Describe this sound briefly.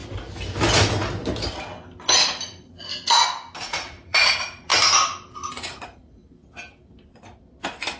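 Dishes and cutlery clattering and clinking as they are handled at an open dishwasher, in short bunches of knocks with quiet gaps between.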